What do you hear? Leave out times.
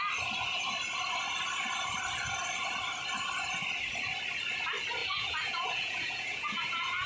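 Waterfall plunging into a pool.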